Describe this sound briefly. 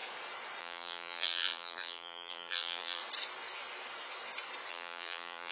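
A squirrel cracking and gnawing peanut shells close to the microphone.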